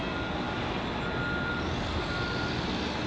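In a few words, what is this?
backup alarm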